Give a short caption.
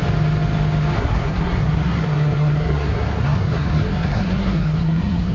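Mansory Stallone Ferrari 599's V12 engine running at low revs as the car crawls along, a steady deep drone.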